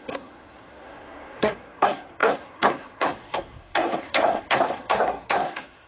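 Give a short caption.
Hammer driving nails through a wooden support board into deck joists.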